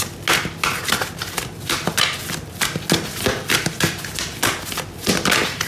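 A tarot deck being shuffled by hand: a steady run of sharp card slaps and clicks, about three a second.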